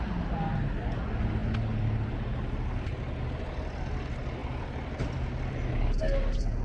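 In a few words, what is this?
traffic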